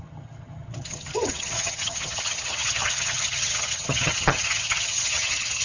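Tomato halves, red chilies and shallots hitting hot oil in a frying pan, sizzling from about a second in, with two sharp knocks of a wooden spatula against the pan a little past the middle. The vegetables are being fried for sambal terasi before grinding.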